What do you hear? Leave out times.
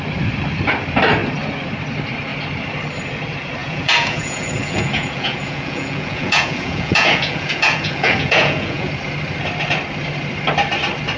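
Diesel engine of a SANY SCC550A crawler crane running steadily as the crane crawls up onto a lowboy trailer, with repeated clanks and knocks from its steel tracks.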